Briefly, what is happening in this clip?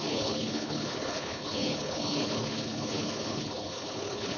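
A small electric motor runs steadily with a low hum and a hiss.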